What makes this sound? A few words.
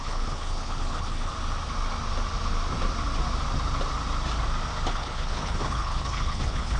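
machine drone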